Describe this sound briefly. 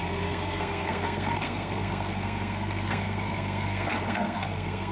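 Kobelco Yutani SK045 excavator's diesel engine running steadily, its pitch shifting as the hydraulics take load. Several sharp snaps and knocks, two of them close together, come as the bucket works through brush and small trees.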